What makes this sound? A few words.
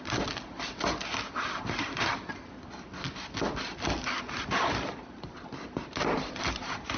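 bread knife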